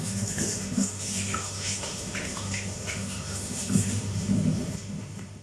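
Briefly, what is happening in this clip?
Kitchen mixer tap running into a stainless steel sink while hands are washed and rubbed under the stream, with irregular splashing.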